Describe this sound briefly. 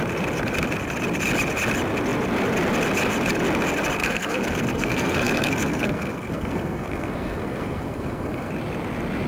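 Wind buffeting the microphone of a camera rig hanging from a kite line, a loud uneven rushing that surges and eases.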